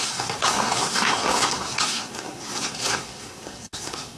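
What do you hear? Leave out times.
Paper pages of a printed instruction booklet being handled and turned.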